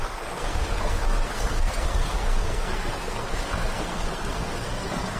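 Stream water rushing and trickling steadily over rocks, with a low rumble underneath.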